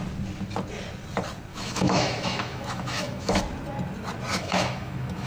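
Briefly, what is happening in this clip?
Kitchen knife slicing a carrot lengthwise on a wooden cutting board: faint, irregular knocks as the blade cuts through and meets the board, about nine strokes.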